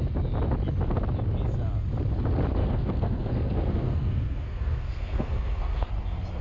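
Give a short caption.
A small car's engine heard from inside the cabin with the windows open.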